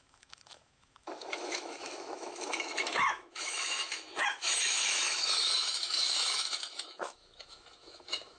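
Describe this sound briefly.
Boston Terrier barking.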